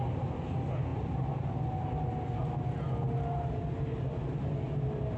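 Hyundai Rotem R-Train electric multiple unit running on the MTR East Rail Line, heard from on board: a steady low rumble of the running gear, with a faint whine from the traction equipment slowly falling in pitch as the train slows.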